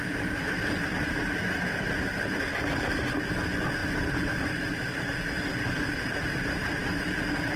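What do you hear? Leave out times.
Electric suburban train running at speed: a steady rumble of wheels on the rails with a steady hum and a higher whine. A few brief clacks stand out.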